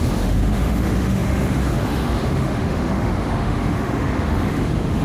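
City street traffic: cars driving through a road junction, a steady low rumble of engines and tyres that swells briefly about half a second in.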